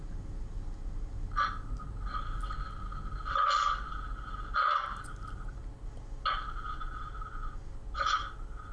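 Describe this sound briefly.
Ghost box (spirit box) scanning through radio frequencies.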